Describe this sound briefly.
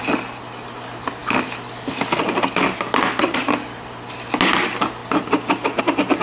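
A baby's hands banging and tapping on a hard high-chair surface: scattered knocks.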